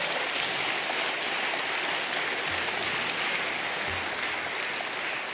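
Audience of delegates applauding in a large hall, a steady, even clapping that eases off slightly near the end.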